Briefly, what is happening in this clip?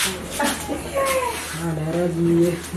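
People's voices in a small room.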